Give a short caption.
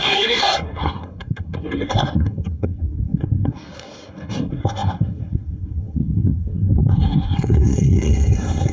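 Makhi Cheeni goats bleating again and again, one wavering call after another.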